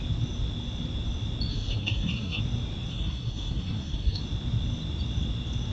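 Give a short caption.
Night insect chorus of crickets or katydids: a steady, unbroken high trill, with scattered short chirps over it and a low steady rumble underneath.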